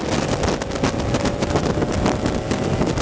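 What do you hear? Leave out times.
Wind buffeting the microphone over a Lambretta scooter's two-stroke engine running at road speed.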